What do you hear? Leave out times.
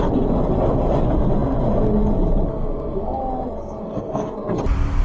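Road and engine noise inside a moving car, picked up by a dashcam, with a steady hum.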